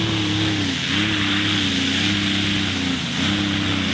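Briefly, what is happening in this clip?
Light modified pulling tractor's engine running hard at high revs under load.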